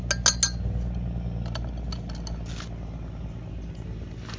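A utensil clinking against a dish several times in the first second, then a few lighter clicks, over a steady low rumble.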